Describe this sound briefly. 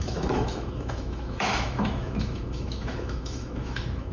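Utensils clinking against dishes: a dozen or so sharp, irregularly spaced clinks.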